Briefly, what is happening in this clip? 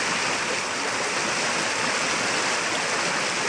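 Steady rush of water flowing over a spillway and down a shallow stream.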